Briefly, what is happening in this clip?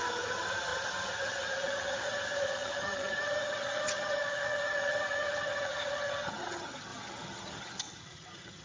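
Zipline trolley pulleys whining along the steel cable as a rider goes down the line.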